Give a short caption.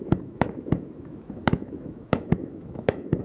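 Aerial firework shells bursting in quick succession.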